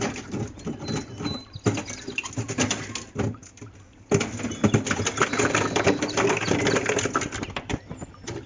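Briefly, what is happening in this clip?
Chunks of built-up freezer frost and ice being broken loose by hand, crunching and clattering onto the freezer's wire shelf, in two louder stretches of dense cracking.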